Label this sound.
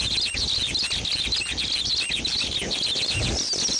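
birds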